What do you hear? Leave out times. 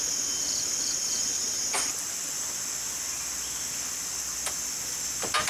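Steady high-pitched buzzing chorus of tropical insects.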